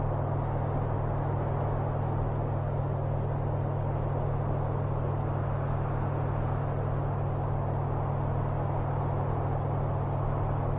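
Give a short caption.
Steady low hum with a constant rushing hiss over it, unchanging in level and pitch, with no speech.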